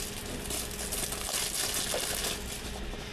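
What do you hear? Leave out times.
Foil trading-card pack wrappers crinkling and rustling as they are handled, in clusters of small crackles, with three sharp knocks of cards or plastic top loaders against the table.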